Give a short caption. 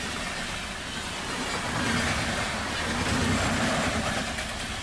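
LHB passenger coaches of an express train rolling past close by.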